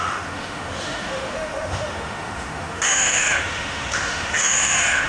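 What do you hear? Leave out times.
Hooded crows cawing, single harsh caws spaced out.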